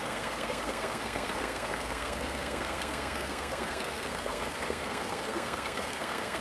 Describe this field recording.
Irrigation channels, Flow sound, birds sound, Zoom H2n MS+XY